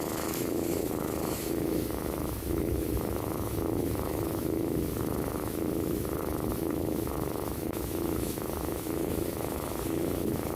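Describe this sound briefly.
Young orange tabby kitten purring steadily while asleep.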